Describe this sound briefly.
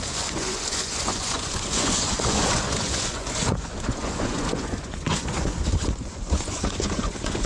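Rummaging through dumpster contents: paper, sketchbooks, cardboard and plastic packaging rustling and shifting close to the microphone, with scattered knocks and bumps throughout.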